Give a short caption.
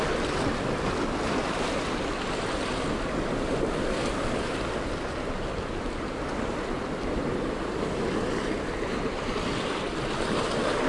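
Ocean waves breaking and surf washing, with wind buffeting the microphone.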